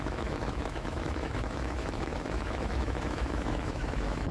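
Steady rain falling on wet pavement, an even patter.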